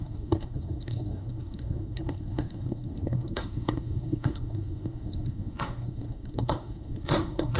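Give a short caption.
Burning wood crackling: sharp, irregular pops and snaps, a handful much louder than the rest, over a faint low rumble.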